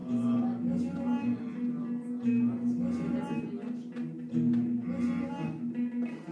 Concert at Der Kanal, Weisestr. - Der Kanal, Konzert mit Polly Tikk
Suddenly in the garage: An amplifier, microphones, a guitar, drums, a delay and also - red wine pave the way for some good vibes and a cross-continental connection. Polly Tikk visits DER KANAL for an unexpectedly beautiful jam session.